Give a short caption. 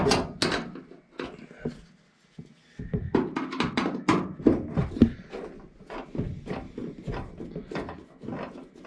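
Screwdriver and hands working on a front-load washing machine's sheet-metal cabinet and top cover: irregular clicks, knocks, scrapes and clunks with short pauses between them.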